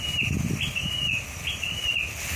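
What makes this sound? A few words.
bird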